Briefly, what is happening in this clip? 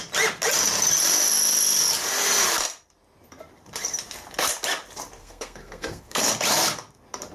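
Bench metalwork on a small plasma-cut steel plate.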